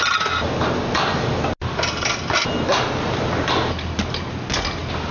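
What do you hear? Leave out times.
Metal clinks and knocks from gym weight equipment in use, a cable machine and a barbell bench, coming at irregular moments over a steady low hum.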